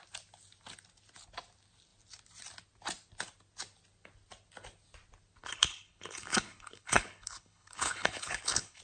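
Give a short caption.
Soft modelling clay being squeezed, stretched and torn apart by hand, giving irregular sticky crackles, clicks and tearing sounds.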